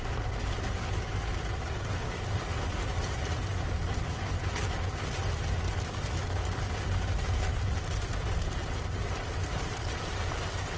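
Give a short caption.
Heavy rain on a car's roof and windshield, heard from inside the cabin over the steady low rumble of the car driving on a wet road.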